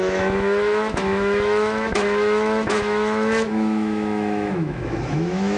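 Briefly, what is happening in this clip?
Suzuki GSX-R1000 inline-four superbike engine running on the dyno.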